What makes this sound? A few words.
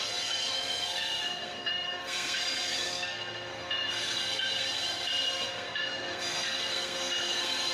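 train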